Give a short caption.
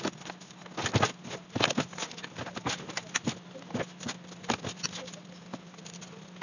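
Irregular clicks and knocks of hands handling and fitting the plastic frame and wiring of an opened washing machine, over a faint steady low hum.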